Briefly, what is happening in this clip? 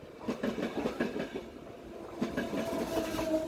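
ÖBB class 4020 electric multiple unit running into the station along the platform, its wheels clattering over the rail joints and growing louder as it nears.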